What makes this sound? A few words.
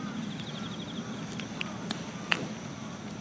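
outdoor ambience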